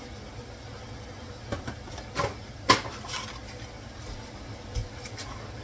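A few short clicks and knocks of kitchen handling, the loudest about two and a half seconds in, over a steady low hum.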